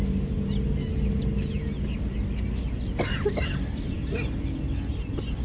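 Birds chirping outdoors in scattered short calls, a little busier about halfway through, over a steady low background rumble.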